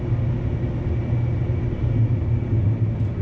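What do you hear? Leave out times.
Light rail train running, heard from inside the car.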